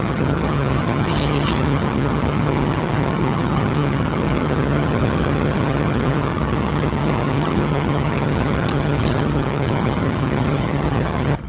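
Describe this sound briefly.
A steady rushing noise.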